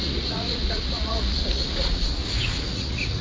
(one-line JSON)
{"title": "卑南里, Taitung City - In farmland", "date": "2014-09-09 08:49:00", "description": "Birdsong, Crowing sound, Traffic Sound, the sound of aircraft flying, Train traveling through", "latitude": "22.78", "longitude": "121.12", "altitude": "36", "timezone": "Asia/Taipei"}